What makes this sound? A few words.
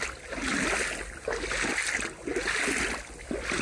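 wading footsteps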